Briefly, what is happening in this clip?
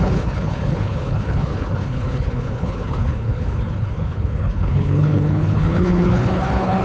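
Can-Am Maverick's Rotax V-twin engine under hard driving.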